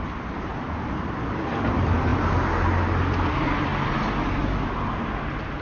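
A car driving past: its engine hum and tyre noise rise to a peak about two and a half seconds in, then fade, over a steady background of traffic noise.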